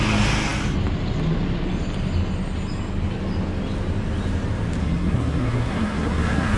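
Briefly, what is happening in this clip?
Steady low rumble of motor-vehicle traffic.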